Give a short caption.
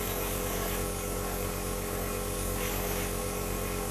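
Small airbrush compressor running with a steady buzzing hum, under the hiss of air and paint spraying from the airbrush.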